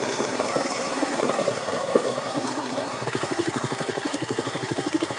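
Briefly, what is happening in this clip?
ATV engine running steadily while riding down a dirt road.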